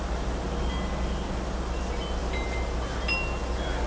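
Wind chimes ringing softly: scattered clear tones at several different pitches from about a second in, over a steady low background hum.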